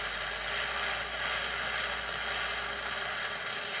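Propane torch on a disposable cylinder burning with a steady hiss.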